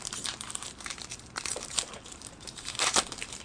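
Foil wrapper of a trading card pack crinkling as it is torn open by hand, a run of crackles with the loudest burst near the end.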